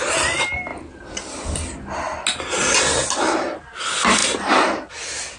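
Heavy, hissing breaths through the mouth, in and out several times, from someone whose mouth is burning from spicy ramen. A sharp click sounds about two seconds in, and a louder one about four seconds in.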